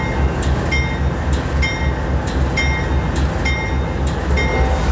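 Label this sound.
locomotive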